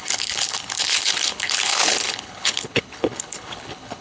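Trading card pack wrapper being torn open and crinkled by hand, a crackly rustle lasting about two seconds, then dying away to faint handling clicks as the cards come out.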